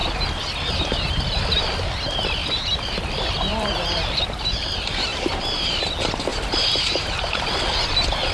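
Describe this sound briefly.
A flock of seabirds calling constantly over a sand eel blitz, many overlapping high-pitched chirping calls.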